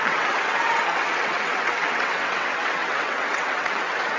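Audience applauding, a steady even clapping that holds throughout.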